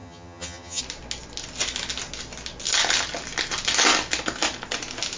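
Foil trading-card pack crinkling as it is handled and torn open by hand, in irregular crackles that are loudest about three and four seconds in.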